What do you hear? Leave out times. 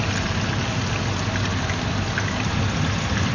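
Mackerel steaks shallow-frying in hot oil in a pan: a steady sizzle thick with fine crackles, over a low steady hum.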